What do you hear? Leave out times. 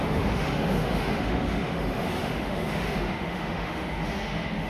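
Nagoya subway 2000 series electric train running into the station, a rush of wheel and running noise that fades steadily as the train slows to a stop.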